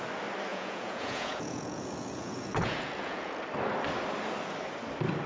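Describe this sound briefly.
Mini BMX tyres rolling across a skatepark bowl, a steady rush.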